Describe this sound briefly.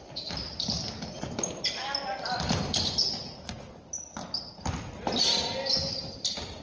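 Basketball being dribbled and bounced on a hardwood gym floor during play, a run of sharp thuds echoing in a large hall, with indistinct voices of players and spectators throughout.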